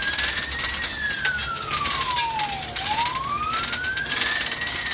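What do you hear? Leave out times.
Scania fire tender's siren in a slow wail, heard from inside the cab.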